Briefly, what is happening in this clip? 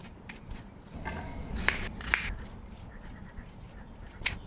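Kitchen knife cutting vegetables on a wooden cutting board: scattered taps as it slices through zucchini.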